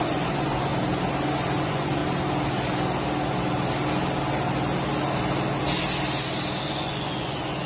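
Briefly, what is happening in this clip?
Automatic car wash machinery running: a steady motor hum under the hiss of water spraying.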